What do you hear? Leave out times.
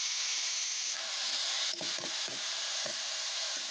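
Hot oil sizzling in a kadhai on a wood fire as spices fry.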